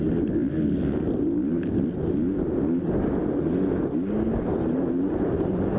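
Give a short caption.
Motocross bike engine heard from an on-board camera at race pace, its revs rising and falling again and again as the throttle is worked through the turns and straights.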